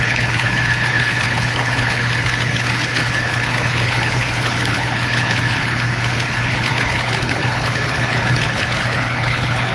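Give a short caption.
HO-scale diesel locomotive's SoundTraxx sound decoder playing a steady diesel engine sound as the train runs, with faint clicking from the cars rolling on the track.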